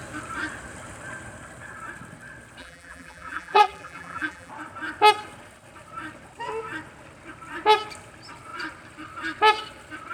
Sound effects > Animals
At Hope Ranch Zoo, resides this trumpeter swan, who sounds off its namesake. This bird was made famous by the book, The Trumpet of the Swan, by E.B. White of Charlotte's Web fame. Other birds, including a whole horde of guineafowl that also were given a standalone sound on the pack, and a ruddy shelduck, which makes fairly similar calls at 0:11. Recorded with an LG Stylus 2022.